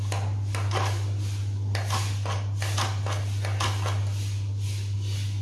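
Irregular light clicks and rattles of a plastic toy RC car being handled and set down, over a steady low hum.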